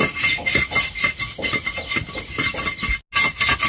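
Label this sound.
knife scraping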